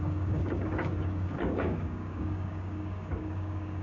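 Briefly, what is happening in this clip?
John Deere 690B excavator's 404 diesel engine running steadily as the machine tracks slowly toward the trailer.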